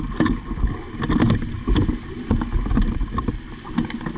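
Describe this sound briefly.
A sailing dinghy under way: water rushing and splashing against the hull, with a continuous rumble and frequent irregular thumps.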